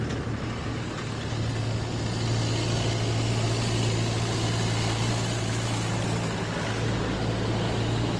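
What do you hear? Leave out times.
Several vintage tractors, red Massey Fergusons and a grey Ferguson, drive past one after another with their engines running; the steady low engine note shifts a few times as one tractor goes by and the next comes up.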